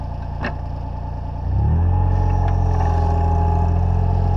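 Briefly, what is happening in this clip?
Takeuchi TB014 mini digger's diesel engine running.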